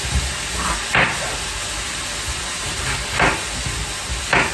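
Kitchen knife cutting through a courgette onto a wooden chopping board: three sharp cuts, about a second in, a little past three seconds and near the end. A faint steady sizzle of chicken frying in a pan runs under them.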